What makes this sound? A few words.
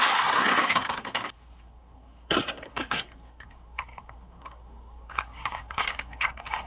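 toy car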